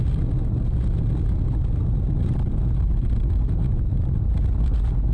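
A car in motion heard from inside: a loud, steady rumble of engine and road noise that cuts in suddenly just after the start.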